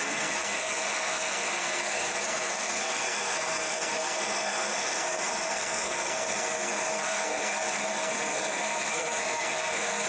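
Water rushing from a water column's hose into a steam locomotive's tender tank: a steady, unbroken gushing hiss as the tender is filled.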